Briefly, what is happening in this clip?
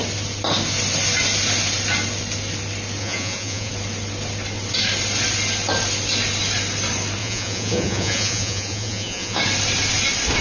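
Vegetables sizzling as they stir-fry in a hot wok.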